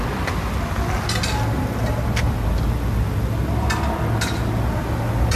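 Scattered sharp clicks and ticks, irregularly spaced, from footsteps on an icy, gritty sidewalk, over a steady low rumble.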